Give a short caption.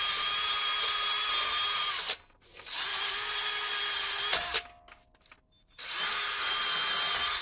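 DeWalt cordless drill spinning a cleaning attachment against a rusty wheel hub face, cleaning the rotor mounting surface down to bare metal. It runs in about seven stretches with short pauses between, a steady motor whine each time.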